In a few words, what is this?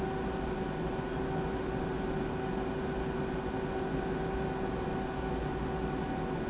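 electrical hum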